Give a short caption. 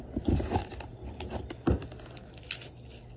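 Blue slime packed with foam beads being squished and pulled by hand: irregular crackling and squishing.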